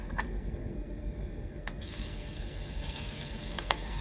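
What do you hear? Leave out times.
Coarse-ground garlic and dried red chilli paste going into hot sesame oil in a kadai: a few sharp taps and clicks of the spoon.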